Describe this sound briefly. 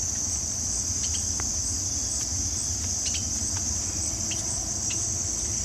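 Steady, unbroken high-pitched chorus of insects singing in the trees, over a faint low steady rumble.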